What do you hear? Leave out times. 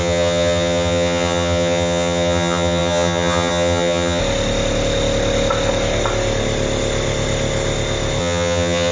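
Vacuum cleaner running steadily with a constant whine, sucking dust out of the empty air filter housing.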